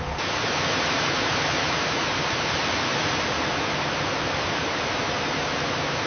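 Water gushing from a large pipe into a tank, a steady rushing noise that sets in just after the start and holds level.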